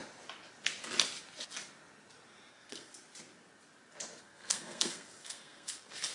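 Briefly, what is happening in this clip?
Christmas wrapping paper rustling and crinkling in irregular bursts as it is folded and creased by hand.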